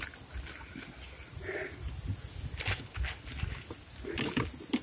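Insects chirring steadily in a high pitch, with several sharp clicks and knocks, the loudest about four and a half seconds in, from a metal tree-pruner head and pruning saw blade being handled and fitted together.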